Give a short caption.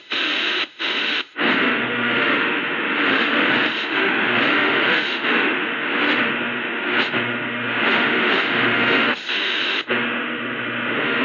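Shortwave static and hiss from the Prunus J-160 radio's speaker, tuned between stations.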